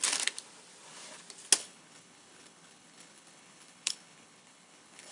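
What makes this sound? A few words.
tissue paper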